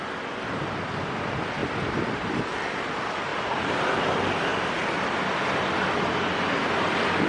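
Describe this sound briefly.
Steady road traffic noise.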